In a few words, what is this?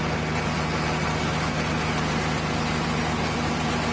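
diesel generator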